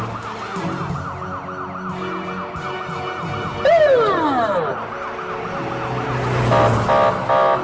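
Police car siren wailing in a fast, repeating up-and-down cycle. About three and a half seconds in, a loud tone sweeps steeply downward, and a few short loud hits follow near the end.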